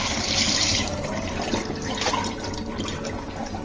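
Cold tap water running onto blanched nettle leaves in a metal colander, cut off about a second in. After that come faint drips.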